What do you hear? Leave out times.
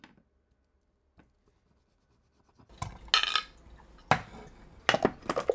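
Washing up at a kitchen sink: dishes clattering and a brush scrubbing.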